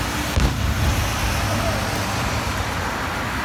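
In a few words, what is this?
fireworks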